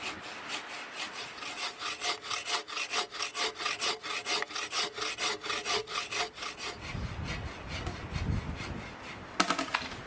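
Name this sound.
hand saw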